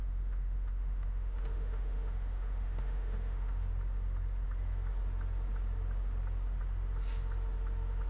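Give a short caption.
Semi-truck diesel engine running steadily, heard from inside the cab as a constant low drone.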